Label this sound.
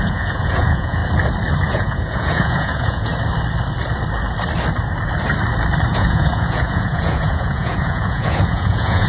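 kayak trolley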